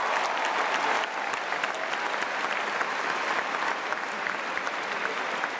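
Large crowd applauding, with cheering that fades out about a second in, leaving dense clapping that slowly dies down.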